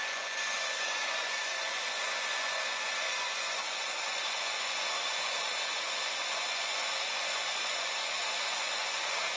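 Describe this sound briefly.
Vertical bandsaw running and cutting through a twisted bar of 3/8-inch square mild steel: a steady whir with a constant high tone.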